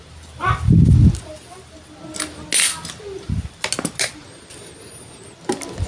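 Handling noise of hand tools and a plastic mains plug being set down and picked up: a dull bump about half a second in, one sharp click a little before halfway (the loudest), then a few lighter clicks.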